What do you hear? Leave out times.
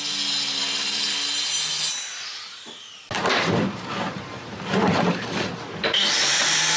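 Maktec circular saw cutting through a thick solid-wood tabletop.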